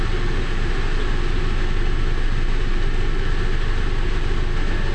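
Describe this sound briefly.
Steady rumble of road and wind noise from a vehicle moving in heavy truck traffic.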